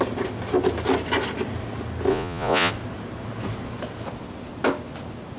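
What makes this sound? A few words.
truck engine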